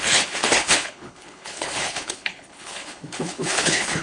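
Dog tearing and crinkling wrapping paper off a small gift with its mouth, in short irregular bursts of rustling.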